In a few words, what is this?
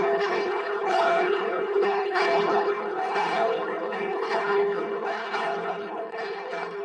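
church bell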